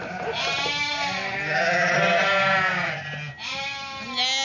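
Sheep and lambs bleating, several calls overlapping one another, with a loud, higher-pitched bleat near the end.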